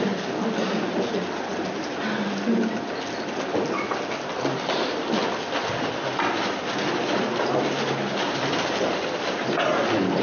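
Low murmur of people talking quietly among themselves, with two sharp knocks, the louder one near the end.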